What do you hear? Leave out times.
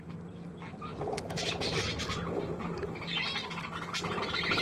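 Budgerigars chirping and warbling in short bursts, with some wing flutter as the birds move about the perches.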